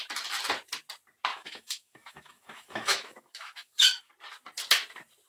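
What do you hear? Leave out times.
White latex modelling balloon (160-size) being twisted by hand into bubbles, the rubber rubbing, crackling and squeaking in irregular spells, with a few short high squeaks.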